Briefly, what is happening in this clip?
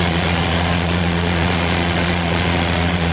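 Log sawmill running steadily: a constant low machine hum under an even hiss, with no change in pitch or level.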